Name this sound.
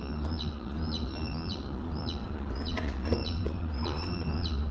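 chirping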